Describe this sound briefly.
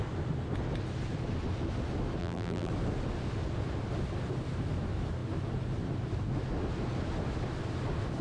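Motorboat running, with a steady engine hum under wind buffeting the microphone and water rushing past the hull.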